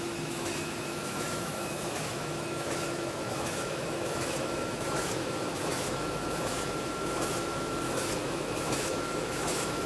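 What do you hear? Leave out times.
Plastic wicket bag making machine running: a steady mechanical hum and whir.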